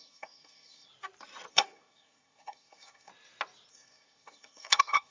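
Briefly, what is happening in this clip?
Outdoor ambience.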